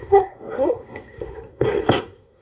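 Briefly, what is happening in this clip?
Handling noise: a run of short, sharp clicks and knocks as small things are picked up and moved about.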